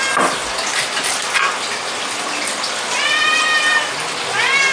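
A hungry cat meowing repeatedly: one meow ends just after the start, a longer one comes about three seconds in, and another begins near the end with a rising pitch. A sharp knock comes about half a second in, and a smaller one a second later.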